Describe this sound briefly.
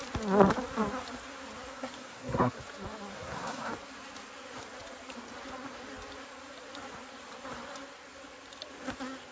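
Honeybees buzzing in a steady hum around an open hive.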